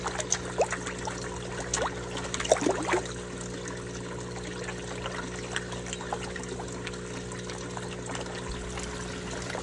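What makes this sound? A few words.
koi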